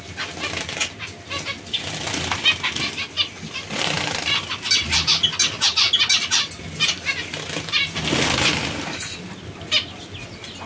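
Small aviary finches fluttering their wings, with bursts of flapping through the middle and about two-thirds of the way in, among short high chirps.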